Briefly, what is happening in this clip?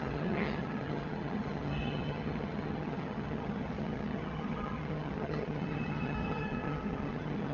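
Steady background noise with a low rumble, and faint distant voices coming and going.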